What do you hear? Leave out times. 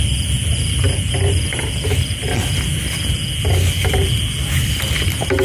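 Steady high-pitched chorus of night insects, two thin continuous trills, with rustling footsteps through grass and a few short knocks.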